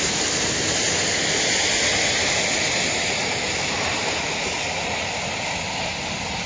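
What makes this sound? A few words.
turbine locomotive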